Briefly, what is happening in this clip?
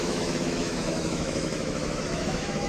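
Street traffic: car engines running and passing close by, their pitch rising and falling.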